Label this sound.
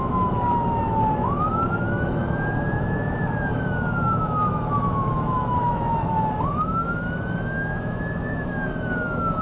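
siren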